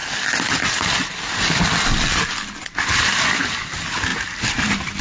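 Plastic bubble wrap rustling and crinkling as hands dig through it and shift it around, with a cluster of sharp crackles from about half a second to a second in.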